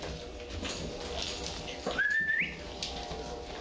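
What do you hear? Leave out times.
Australian cattle dog puppies whining: two long, high, steady whines.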